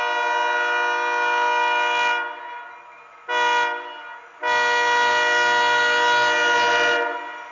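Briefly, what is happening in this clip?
Diesel locomotive air horn sounding the grade-crossing signal: two long blasts, one short and a final long one, the warning for a road crossing ahead.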